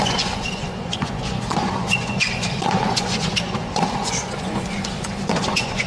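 Tennis rally on a hard court: sharp racquet hits on the ball and its bounces, one pop about every second to second and a half.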